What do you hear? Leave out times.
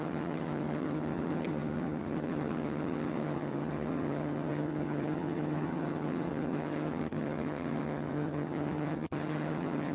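Snowmobile engine running steadily at riding speed.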